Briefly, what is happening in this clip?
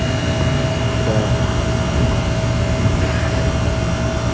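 Inside a city bus: engine and road rumble with a steady high-pitched whine over it, one of the bus's weird noises.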